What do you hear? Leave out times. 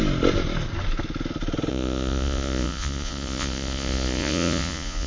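Suzuki RM-Z250 four-stroke single-cylinder dirt bike engine heard from on the bike, revving up and down again and again as it climbs and turns on a dirt hill.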